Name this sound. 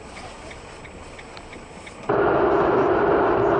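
car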